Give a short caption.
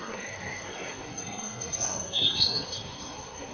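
Small songbirds chirping and singing in short, scattered calls.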